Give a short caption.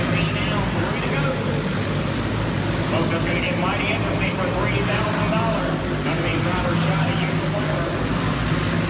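Several racing kart engines running steadily as a field of karts laps an indoor dirt oval, with voices heard throughout.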